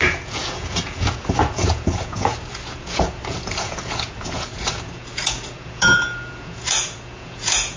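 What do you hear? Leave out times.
Kitchen prep noises.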